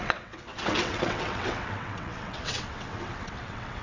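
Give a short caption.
Scattered metallic clinks and knocks of a hand tool working on the oil filter canister of a 1948 Farmall H's engine, as the canister is being taken off.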